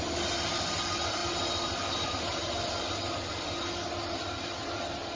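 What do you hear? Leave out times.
Freight train rolling past: steel wheels rumbling steadily on the rails.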